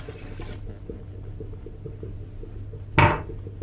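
Milk poured from a glass into a stainless steel pot of rolled oats, faint, over a low steady hum; about two and a half seconds in comes a single short thud, the loudest sound here.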